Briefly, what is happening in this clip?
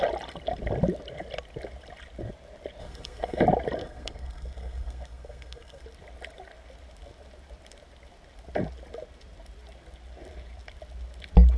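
Muffled underwater sound from a camera held below the surface: water gurgling and swishing, with irregular knocks.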